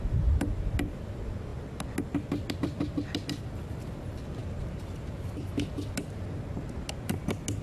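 Light, sharp knocks and clicks of a small hatchet chipping and notching a wooden stick, coming in quick runs of several strikes. A brief rustle near the end.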